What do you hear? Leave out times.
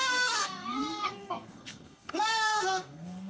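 Young goats (kids) bleating again and again, about ten calls in all, some overlapping.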